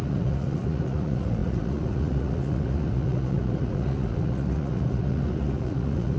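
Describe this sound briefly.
Airbus A330-300 cabin noise on short final: a steady low rumble of engines and airflow.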